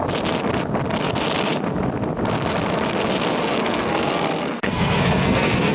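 Strong sea wind buffeting the microphone over the wash of surf. Near the end the noise jumps suddenly louder, with a click.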